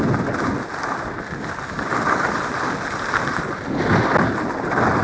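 Wind rushing over the camera's microphone while skiing downhill, mixed with the scrape of skis on hard-packed snow, rising and falling unevenly through the turns.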